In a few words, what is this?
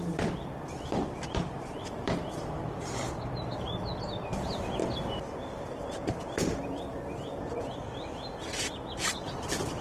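shovel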